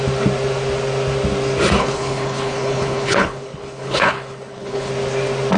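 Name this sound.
knife chopping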